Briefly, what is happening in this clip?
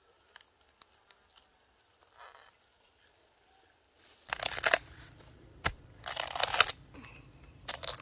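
Fibrous rotting palm trunk being torn and broken apart by hand: irregular bursts of tearing and crunching.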